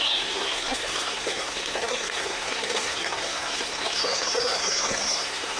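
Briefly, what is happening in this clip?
Waterfall cascading over mossy rock ledges with a steady rushing of water, and songbirds chirping over it in several bursts of short, high notes.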